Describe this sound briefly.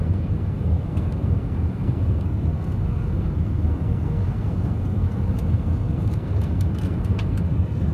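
Steady cabin noise of an Airbus A320ceo on approach to land, heard from a window seat over the wing: a deep, even rumble of engines and airflow with a faint steady tone above it.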